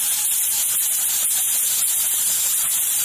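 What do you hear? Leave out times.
A steady, loud hiss.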